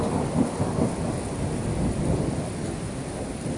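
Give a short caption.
Thunder rumbling in long low rolls over steady falling rain.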